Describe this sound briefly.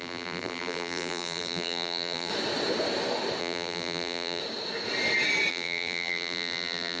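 Electric street tram passing close by on its rails: a steady rolling rumble builds.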